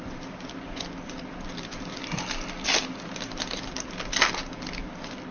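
Foil trading-card pack wrappers crinkling and rustling as packs are handled, with two louder crinkles about three and four and a half seconds in.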